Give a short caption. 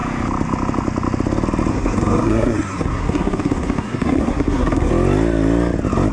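Trials motorcycle engine running at low revs and blipped repeatedly, each rev rising and falling in pitch.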